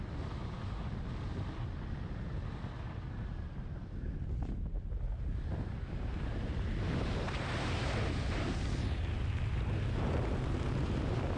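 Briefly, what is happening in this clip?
Wind rushing over the camera's microphone as a skydiver descends under an open parachute canopy.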